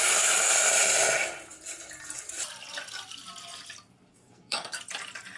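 Water poured into a tea pan in a steady stream for about two seconds, then tailing off. A single sharp knock about four and a half seconds in.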